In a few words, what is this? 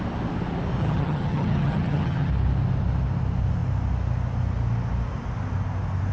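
engine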